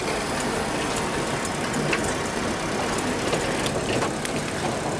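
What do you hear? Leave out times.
Cabin noise of a Mercedes 208 D diesel van on the move: a steady rumble and hiss with scattered rattles and clicks.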